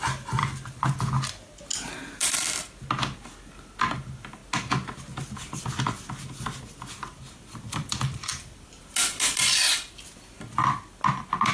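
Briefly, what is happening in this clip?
A screwdriver clicking and scraping as small screws are turned out of a cordless drill's plastic clamshell housing. A few times a louder short rattle sounds as a loose screw is dropped onto the wooden table.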